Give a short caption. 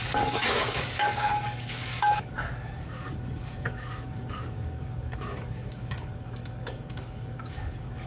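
Cooked bacon and mushrooms scraped out of a metal pan into a glass bowl, with several sharp clinks of utensil, pan and bowl knocking together.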